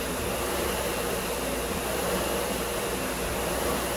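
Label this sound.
ski ergometer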